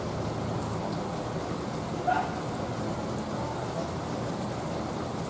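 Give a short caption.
Steady rain falling on pavement and surfaces.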